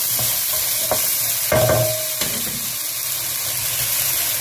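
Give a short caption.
Vegetables sizzling as they stir-fry in a nonstick wok, with a steady hiss and scattered taps and knocks of a wooden spatula against the pan.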